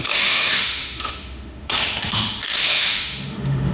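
Hand work on outboard carburetors being pulled free: sharp metal clicks and knocks with two short scraping rattles as the parts are worked loose.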